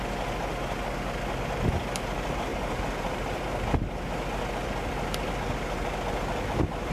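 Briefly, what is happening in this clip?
Heavy diesel plant of a static mole plough cable-laying rig running steadily.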